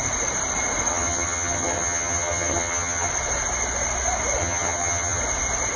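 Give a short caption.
Laser engraver running a burn: a steady fan hiss with a constant high whine, under short, rapidly shifting whirring notes from the stepper motors as the turntable and laser head step along.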